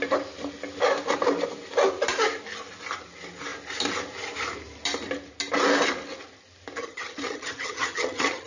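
Steel spatula scraping and clinking against the sides and bottom of an aluminium pressure cooker in irregular strokes, stirring fried onions and spices; the strokes stop near the end.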